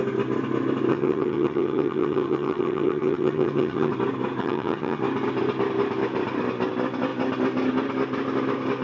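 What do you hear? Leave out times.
A 1995 Johnson 50 HP two-stroke outboard motor running steadily.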